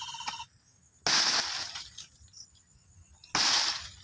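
Two loud, rough crashing bursts about two seconds apart, each lasting under a second, after a short wavering pitched tone near the start.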